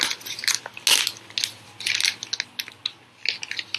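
A folded paper instruction leaflet being unfolded and handled: irregular rustling and crinkling, with one sharper crackle about a second in.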